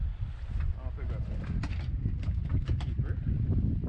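Wind buffeting the microphone over the low rumble of a boat in rough water. A quick run of sharp knocks and clatters comes about two to three and a half seconds in.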